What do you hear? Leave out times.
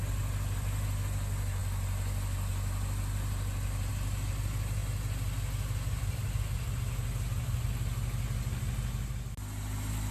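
1968 Chevy C-10 panel truck's 327 four-barrel V8 idling steadily.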